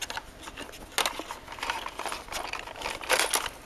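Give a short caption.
Handling noise of plastic toys: scattered clicks, taps and short rustles as toy figurines and a plastic toy car are moved.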